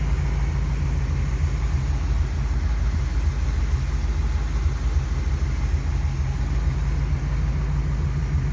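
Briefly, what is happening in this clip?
GM 350 small-block V8 idling steadily.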